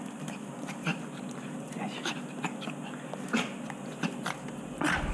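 A small chihuahua-type dog makes several short, scattered vocal sounds during rough play, the loudest about five seconds in.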